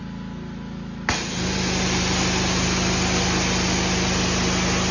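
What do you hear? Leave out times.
Pressure washer running steadily with a low motor hum.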